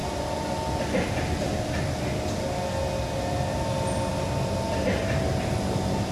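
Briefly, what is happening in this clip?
Kawasaki C151 metro train running, heard from on board: a steady low rumble with a steady motor whine, and two sharp clicks.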